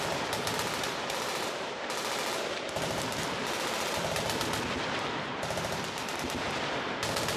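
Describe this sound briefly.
Many machine guns firing at once from a crowded firing line: dense, continuous full-auto fire with bursts overlapping so closely that they never break.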